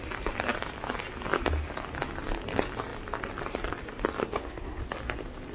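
Raindrops hitting an open umbrella just overhead: many small, irregular taps.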